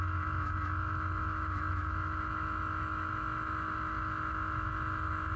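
HyperSmoke automotive smoke machine's built-in 12 V air compressor running steadily, a low hum with a steady whine, set to the low-pressure EVAP mode (0 to 1 PSI). Its pitch dips briefly a few times in the first couple of seconds.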